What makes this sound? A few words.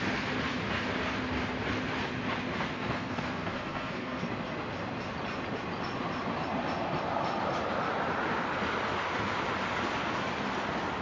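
freight train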